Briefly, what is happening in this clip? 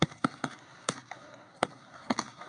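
Distant gunfire at a battle demonstration.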